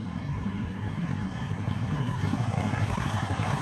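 Cummins X15 15-litre inline-six diesel in an International LoneStar semi truck idling steadily and quietly with the hood open, getting a little louder toward the end.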